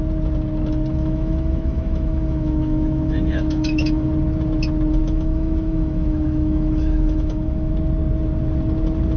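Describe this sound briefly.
Snow groomer (snowcat) heard from inside its cab as it drives along a snowy trail: the engine and tracks run steadily with a constant whine over a low rumble. It is only travelling, not grooming.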